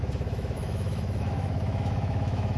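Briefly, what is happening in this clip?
Auto-rickshaw engine running, heard from inside the rear passenger cabin: a loud, fast, steady throb.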